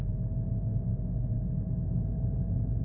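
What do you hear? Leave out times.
A car running and rolling slowly, heard from inside the cabin.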